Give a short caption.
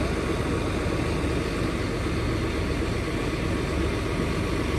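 Charter coach's diesel engine idling steadily.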